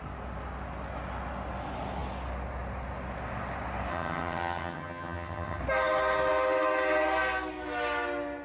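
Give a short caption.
Heavy trucks passing on a highway.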